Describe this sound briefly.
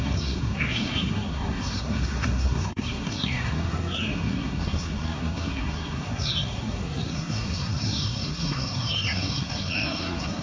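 Small birds chirping: many short, sharp down-slurred calls.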